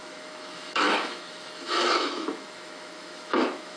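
Heavy plaster ocarina mould blocks knocked down on the workbench: a sharp knock about a second in, a short scrape as a block slides, then a second knock near the end.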